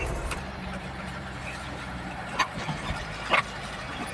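Truck engine running steadily, heard from inside the cab, with two short sharp clicks or rattles about two and a half and three and a half seconds in.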